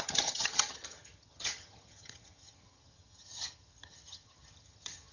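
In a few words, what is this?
foil wrapper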